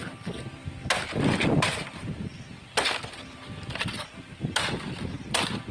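Sickle blade chopping into the stiff base of palmyra palm fronds: about seven sharp chops at uneven intervals, with the rustle of the tough leaves between strokes.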